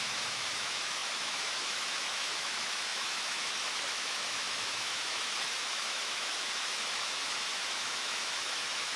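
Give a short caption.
Waterfall and its shallow, rocky stream rushing in a steady, even roar of falling and running water.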